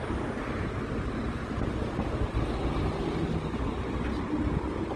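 Wind buffeting the microphone and low road rumble while riding on an electric scooter, with two sharp knocks about one and a half seconds in.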